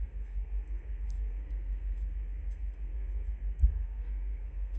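Steady low rumble, with one thump about three and a half seconds in and faint light ticks from hands pressing paper down on the tabletop.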